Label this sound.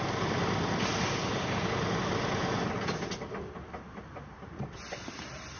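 truck engine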